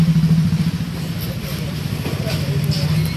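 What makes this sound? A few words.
motor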